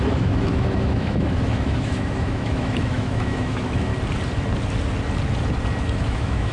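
Wind buffeting the microphone over water moving and lapping around a kayak hull in a strong current, with one light knock about one and a half seconds in.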